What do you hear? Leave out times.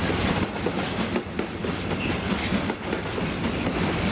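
Freight wagons of a long intermodal train rolling past close by, their wheels clacking over the rail joints in a steady stream.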